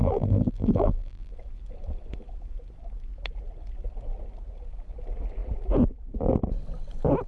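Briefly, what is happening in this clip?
Underwater sound picked up by a camera held below the surface while snorkeling: a muffled low rumble broken by irregular bubbling and sloshing bursts of water moving past the housing.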